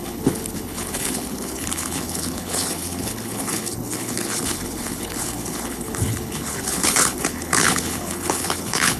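Gift packaging being handled, crinkling and rustling, with a few louder rustles in quick succession near the end.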